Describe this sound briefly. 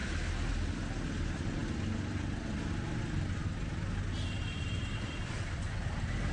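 Jeepney's diesel engine and road noise heard from inside the open passenger cabin while riding, a steady low rumble.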